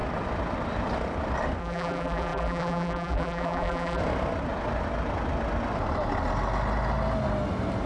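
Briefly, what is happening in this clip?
Heavy diesel truck engines running.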